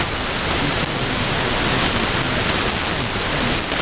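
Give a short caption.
Shortwave static from an SDR receiver tuned to 6160 kHz in synchronous AM: a dense hiss with crackles, cut off above about 4.5 kHz by the receiver's filter, with no clear station audio.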